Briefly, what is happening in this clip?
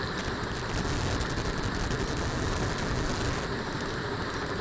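Steady hiss and low rumble of a wok cooking on a gas stove as fried liver pieces and capsicum are stirred into the sauce with a spatula.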